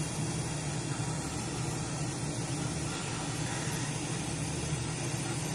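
Steady hum and hiss of a spray booth exhaust fan running, with the air hiss of a gravity-feed Gaahleri Ace airbrush spraying solvent-based white base coat at about 25 psi.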